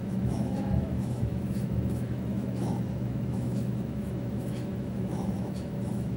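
Ballpoint pen scratching on paper in short strokes as square-root signs are drawn, over a steady low hum.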